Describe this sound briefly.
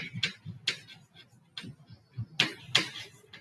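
Chalk tapping and scratching on a chalkboard as words are written: a run of short, irregular clicks with brief gaps between them.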